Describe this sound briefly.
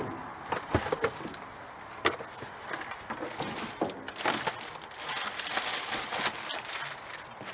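Cardboard boxes and plastic packaging being handled and shifted by hand.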